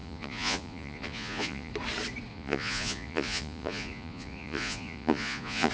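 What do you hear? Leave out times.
Plastic squeegee rubbing in short, uneven strokes over the transfer paper of a wet-applied vinyl decal on a car body panel, pushing out water and air bubbles.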